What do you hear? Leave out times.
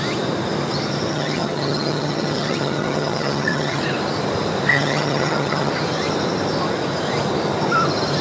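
Outdoor field ambience.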